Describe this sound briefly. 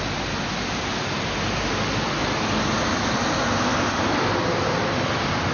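Road traffic on a rain-soaked road: a steady hiss of tyres on wet asphalt and falling rain, with passing engines making a low hum through much of it.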